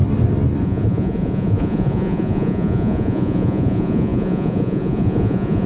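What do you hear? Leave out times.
Aircraft engines running steadily, heard from inside the passenger cabin.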